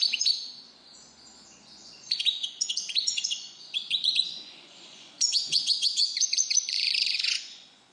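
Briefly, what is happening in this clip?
European goldfinch singing: phrases of rapid, high twittering trills broken by short pauses, the last phrase running longest.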